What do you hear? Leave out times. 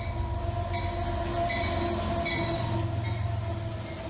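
Freight train with diesel locomotives approaching and passing a grade crossing.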